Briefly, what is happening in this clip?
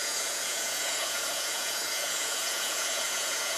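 Handheld dryer blowing steadily on a journal page to dry wet acrylic paint.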